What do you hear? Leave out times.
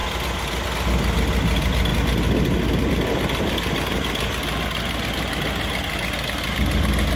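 The 1949 International rat rod pickup's engine idling steadily.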